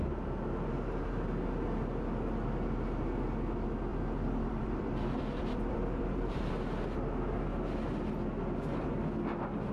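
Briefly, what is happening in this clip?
Diesel engine of a Niigata NR653 rotary snow blower running steadily.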